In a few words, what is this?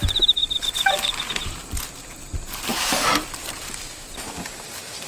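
animal call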